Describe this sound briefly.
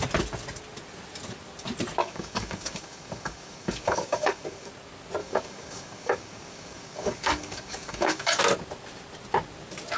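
Pneumatic nail gun firing into a plywood cabinet box.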